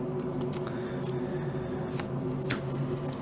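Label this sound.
playing cards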